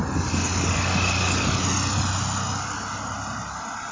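A car passing close by on the highway, its tyre and engine noise loudest at first and then fading away over a few seconds.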